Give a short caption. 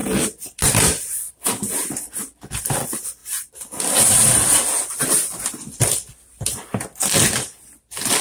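A cardboard box being unpacked.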